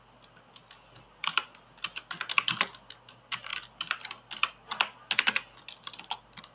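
Typing on a computer keyboard: quiet for about two seconds, then a run of quick, irregular key clicks.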